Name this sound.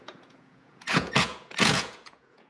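safe lock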